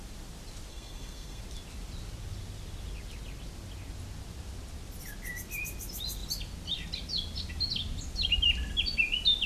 Čadrg, Tolmin, Slovenia - Near source of river Tolminka
Birds and cow bell in the distance.
Lom Uši Pro. MixPre II
Slovenija, 9 July 2022, 09:46